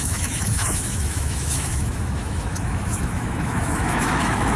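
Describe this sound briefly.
Muffled men's voices over a steady low rumble, with a hiss of water spray from a garden hose coming and going.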